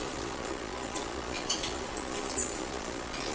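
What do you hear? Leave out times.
Metal spoons clinking against ceramic bowls.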